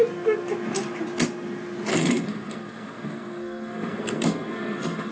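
A toy train engine rolled along a wooden track, its wheels rattling, with a few sharp knocks as it bumps the track, the loudest about four seconds in. A faint steady tone runs underneath.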